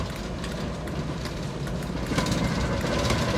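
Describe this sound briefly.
Class 08 diesel shunter's English Electric six-cylinder engine running.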